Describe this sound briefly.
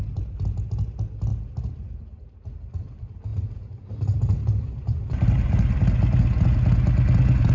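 1957 Harley-Davidson Panhead's overhead-valve V-twin engine running with a deep, steady throb.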